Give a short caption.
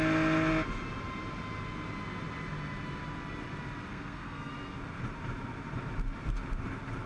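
Nissan GT-R's twin-turbo V6, heard from inside the cabin, accelerating hard through the gears: the engine note climbs and drops back with each of about four quick upshifts.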